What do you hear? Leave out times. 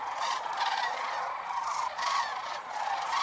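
A flock of sandhill cranes calling in flight, many birds at once, their calls overlapping into a steady chorus.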